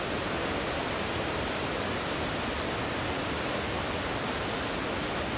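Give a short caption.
Steady rushing of a fast river's white-water rapids.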